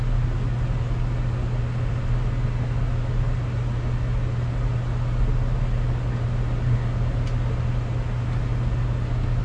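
Steady low hum with an even hiss over it: background room noise from a running machine.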